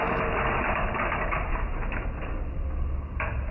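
Stainless steel pan of water at the boil with a bundle of dry spaghetti just dropped in. The bubbling hiss fades over the first couple of seconds, with faint light ticks as the stiff strands shift and settle, and one sharper click near the end.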